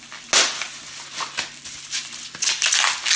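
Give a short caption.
Packaging being handled: a few sharp crackles.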